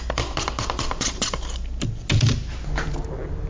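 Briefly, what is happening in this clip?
Wooden craft sticks scraping and clicking against the inside of a paper cup while stirring two-part urethane resin: a quick, irregular run of scrapes and ticks.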